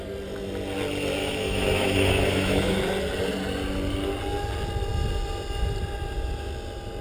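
Align T-Rex 450 Pro electric RC helicopter in an EC135 scale fuselage flying by. Its rotor and motor make a steady whine that grows louder about one and a half seconds in as it passes close, then eases off.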